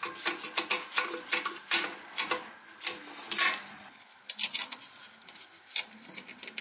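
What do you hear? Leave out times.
Socket ratchet clicking in quick strokes as it tightens the nuts onto a toilet's closet bolts, bolting the bowl down to the floor flange.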